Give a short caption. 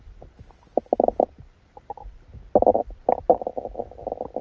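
A person's stomach growling and gurgling during a stomachache after dinner: irregular short gurgles and squelches.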